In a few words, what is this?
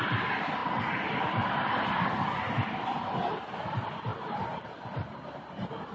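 background voices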